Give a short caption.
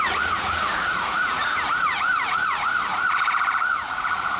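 Ambulance siren on a Chevrolet Demers ambulance.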